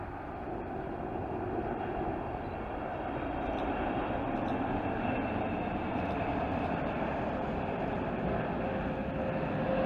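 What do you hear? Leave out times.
Boeing 777-300ER's twin GE90 jet engines on landing approach: a steady jet rumble that grows louder as the aircraft nears.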